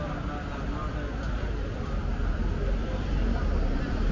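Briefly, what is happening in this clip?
Busy street ambience: indistinct chatter of passers-by mixed with road traffic.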